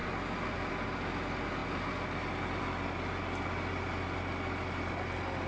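Heavy vehicle engine idling steadily, a constant deep drone that neither rises nor falls.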